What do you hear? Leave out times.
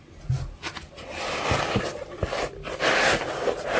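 Gloved hands handling a sneaker and its insole.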